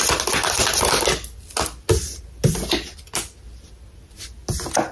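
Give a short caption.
A deck of tarot cards being shuffled by hand.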